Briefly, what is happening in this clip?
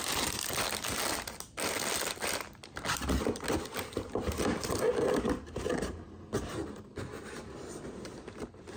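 Clear plastic bags holding model-kit parts runners crinkling and rustling as they are handled in their cardboard box, with small clicks of plastic and cardboard.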